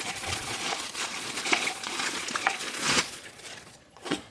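Thin plastic packaging bag crinkling and rustling as hands pull an angle grinder's side handle and disc-changing spanner out of it, loudest about three seconds in, then dying down with a light knock near the end.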